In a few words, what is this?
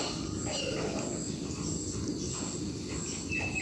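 birds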